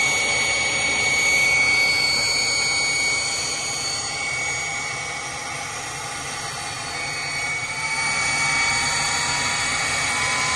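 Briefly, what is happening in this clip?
Morane-Saulnier MS.760 Paris's Turbomeca Marboré turbojets running, heard from the cockpit.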